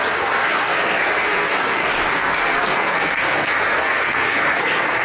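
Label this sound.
applause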